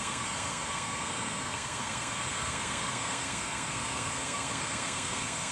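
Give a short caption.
Steady outdoor hum and hiss with a faint high whine, holding one level throughout with no pass-by rise or fall.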